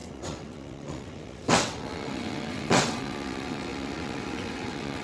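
Two sharp knocks of a glass titration flask against a hard surface, about a second apart, as the flask is swirled on a stirrer plate, with a few lighter taps before them. A steady mechanical hum sets in just after the first knock.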